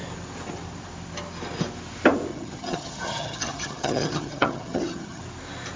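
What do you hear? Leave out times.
Hand tools and metal parts clicking, knocking and scraping on the underside of a New Holland 273 Hayliner square baler during maintenance: scattered light knocks with rubbing between them.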